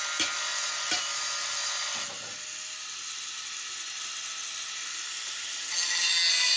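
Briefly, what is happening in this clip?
An angle grinder with a cut-off disc cuts through a painted sheet-metal panel: a steady motor whine whose pitch sags and recovers as the disc bites, over the hiss of the cut.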